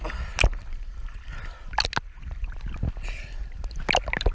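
Small waves sloshing over a waterproof action camera held at the water surface, with a steady low rumble and sharp splashes slapping the housing about half a second in, twice around two seconds, and a few times near the end.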